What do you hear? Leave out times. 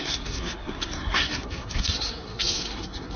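Handling noise from fingers rubbing and tapping on the camera close to its microphone: scattered scrapes and clicks over a low, steady background rumble.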